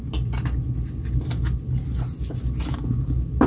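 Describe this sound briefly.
Paper banknotes rustling as bills are counted off a stack and slid into a clear plastic pocket of a ring binder, with scattered soft clicks and crinkles.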